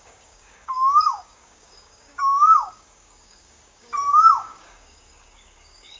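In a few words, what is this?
bird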